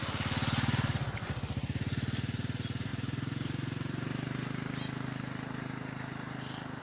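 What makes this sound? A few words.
motorcycle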